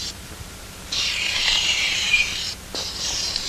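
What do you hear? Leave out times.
Chalk scraping along pavement as lines are drawn.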